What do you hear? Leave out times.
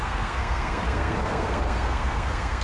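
Wind rumbling on the microphone over a steady outdoor background.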